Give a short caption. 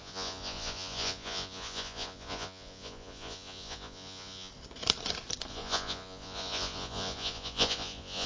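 Paper being handled, crinkled and torn at a craft table.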